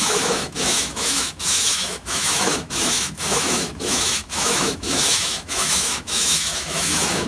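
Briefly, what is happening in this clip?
Hand sanding with a 60-grit sanding block on a fiberglass-and-epoxy patch on a KR2S wing.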